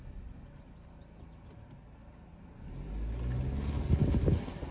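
Car driving, heard from inside the cabin: a low engine and road rumble that grows louder about halfway through.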